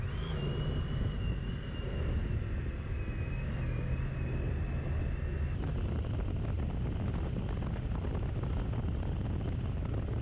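Honda ST sport-touring motorcycle's V4 engine running under way, with wind and road noise on a handlebar-mounted camera's microphone. A steady high whine sits over it through the first half.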